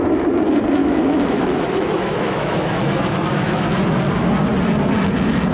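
Two aircraft passing overhead in formation: loud, rushing engine noise whose pitch falls as they pass and fly away.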